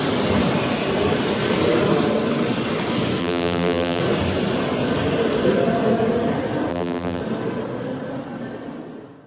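HO-scale model freight cars (autoracks) rolling along the layout's track, over the steady noise of a busy hall; the sound fades out near the end.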